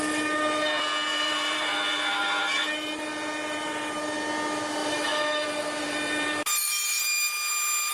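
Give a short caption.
CNC router spindle whining at a steady pitch as the bit cuts wood.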